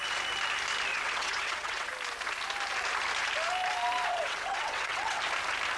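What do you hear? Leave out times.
A hall audience applauding.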